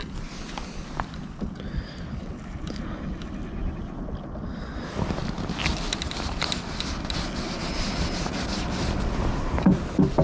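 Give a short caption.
Handling of fishing rods and spinning reels on a boat deck.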